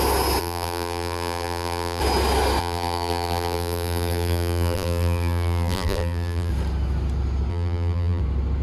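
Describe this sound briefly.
Cirrus canister vacuum running, a high motor whine over the rush of suction.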